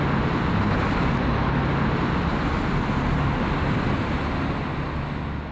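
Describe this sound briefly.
Road traffic.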